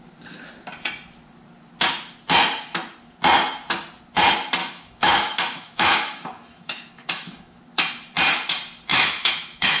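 Hammer blows on a steel punch set against the countershaft parts in an Allis-Chalmers 5015 garden tractor's transaxle case. The blows are short, sharp metallic strikes, beginning about one and a half seconds in and coming roughly two a second, often in pairs.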